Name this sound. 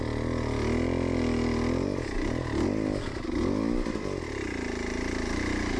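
dirt bike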